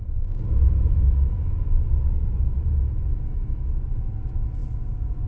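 Porsche 997.2 Carrera 4S's 3.8-litre flat-six running at low speed, heard from inside the cabin as a steady low rumble mixed with road noise. A faint whine drops slightly in pitch in the second half.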